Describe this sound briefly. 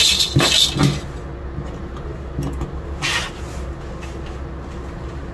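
Homemade capacitor-discharge spot welder pulsing against snapped-off utility-knife blade pieces: scattered sharp clicks and snaps from the relay and the weld contact.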